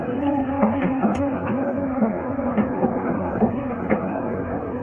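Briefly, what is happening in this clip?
Hyundai crawler excavator's diesel engine running steadily under load, with irregular knocks and crunches as its bucket presses and scrapes stony soil flat.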